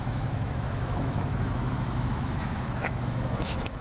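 Steady low rumble of road-vehicle noise, with a few brief clicks near the end.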